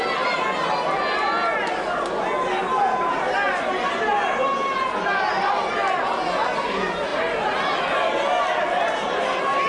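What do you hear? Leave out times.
Boxing crowd chatter and shouting: many voices overlapping at a steady level.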